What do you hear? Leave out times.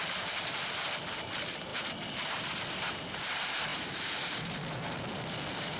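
Dung beetle shoving its dung ball against crumbly soil: a loud, continuous gritty crackling and grinding of dung and earth.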